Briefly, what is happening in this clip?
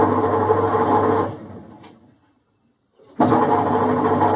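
Boxford metal lathe running under power while screw-cutting a left-hand 8 tpi Acme thread.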